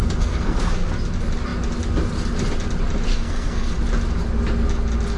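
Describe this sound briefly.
Inside a double-decker bus under way: a steady low rumble and drone from the engine and the road, with frequent rattles and clicks from the bus body.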